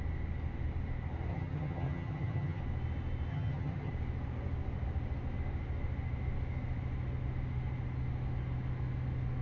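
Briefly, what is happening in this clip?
Inside an ET122 diesel railcar running under power in fourth direct-drive gear.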